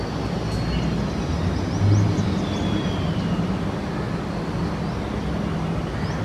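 Outdoor city ambience: a steady low rumble of distant traffic with a low hum, and a few faint high chirps.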